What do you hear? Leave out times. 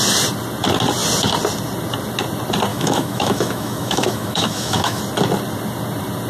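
Computer keyboard keystrokes typed one-handed: single clicks at an uneven, slow pace, in short runs with pauses between. A short rustle of handling noise comes before the first keystrokes.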